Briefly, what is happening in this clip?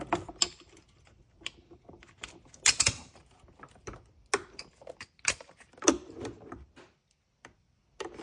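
Scattered clicks and scratches of a 3D-printed plastic bracket and a brass three-way valve being handled and fitted, in short clusters with quiet gaps between them.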